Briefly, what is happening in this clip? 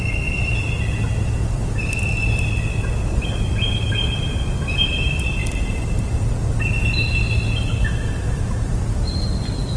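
Several birds calling at dawn: many short, clear whistled notes at different pitches, overlapping and repeating throughout, over a steady low rumble.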